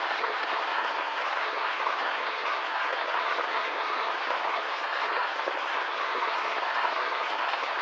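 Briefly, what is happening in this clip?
Small brook tumbling over rocks in a little cascade: a steady, even rush of running water.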